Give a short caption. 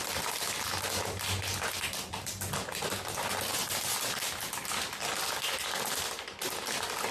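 Foil blind-bag packs crinkling and crackling as two children tear them open by hand: a dense, uneven run of quick crackles.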